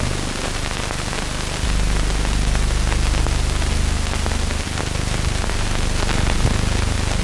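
Steady hiss and low hum of an old optical film soundtrack, with scattered faint crackles and clicks.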